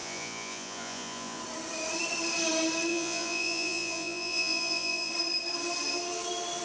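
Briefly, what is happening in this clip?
Amtrak Amfleet passenger cars rolling past along the platform.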